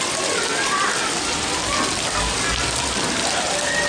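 Rain falling steadily, with scattered drops ticking. A brief low rumble comes about two to three seconds in.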